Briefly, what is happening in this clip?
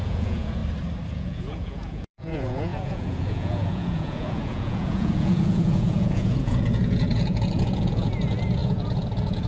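Burnout: tyres squealing steadily over a revving car engine.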